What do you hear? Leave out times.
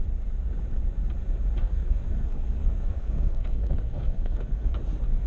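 A Jeep driving along a rough dirt road, heard from inside the cab: a steady low rumble of engine and tyres.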